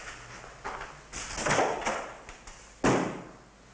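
A door being shut with a loud bang about three seconds in, which trails off in the room; before it comes a swelling stretch of movement noise as people go out.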